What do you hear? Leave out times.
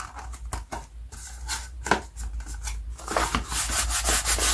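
Paper rustling and rubbing in irregular bursts as white paper is folded and pressed by hand around a small cardboard box.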